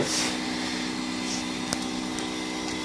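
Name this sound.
3D printer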